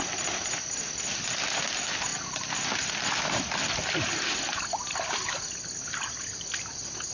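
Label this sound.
crickets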